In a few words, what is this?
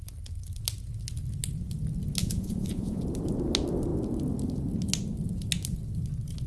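fireplace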